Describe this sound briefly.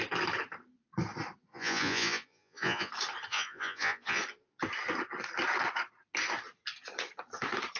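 LEGO bricks clattering and clicking as hands handle and rummage through the small plastic pieces on a table, in irregular bursts of rattling and rustling.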